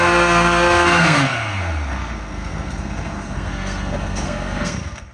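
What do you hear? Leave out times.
Small two-stroke brush-cutter-type engine of a walk-behind field trenching machine.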